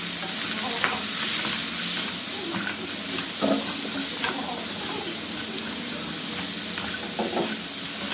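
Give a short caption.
Lamb and sliced onions sizzling in hot oil in a metal wok, with a wooden spatula scraping and knocking against the pan as they are stirred.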